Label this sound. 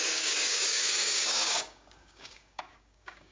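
power drill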